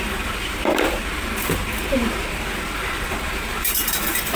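Steel ladle knocking and scraping against a pan of vegetables: a sharp clink about a second in, then a quick run of clicks near the end as the beans and carrots are stirred.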